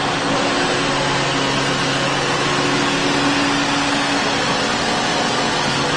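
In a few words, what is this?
vacuum cleaner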